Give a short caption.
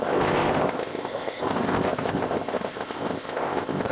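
Twinstar II RC plane's twin electric motors running at high throttle through takeoff and climb, heard from aboard the plane as a loud rushing noise mixed with wind that swells and eases, over a steady high-pitched whine.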